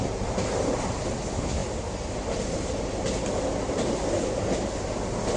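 Train running along the track: a steady rumble with faint, irregular clicks from the wheels.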